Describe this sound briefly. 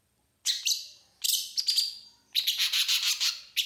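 Long-tailed shrike (cendet) singing loudly in rapid, harsh chattering phrases.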